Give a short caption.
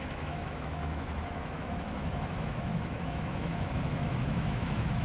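Train running with a low rumble that grows steadily louder.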